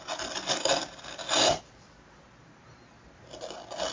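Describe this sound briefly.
A small hand carving gouge being pushed through beech.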